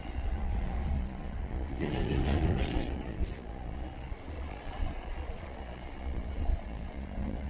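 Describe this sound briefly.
Freight train of container-laden flat wagons rolling past: a steady rumble of wheels on rail with clacking over the rail joints.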